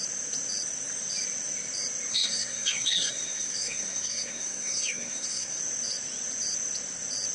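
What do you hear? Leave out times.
Steady insect chorus, a high continuous trill with a pulsing edge, under scattered bird calls.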